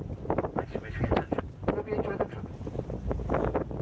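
Wind buffeting the microphone over the steady low drone of a tour boat under way, with indistinct voices mixed in.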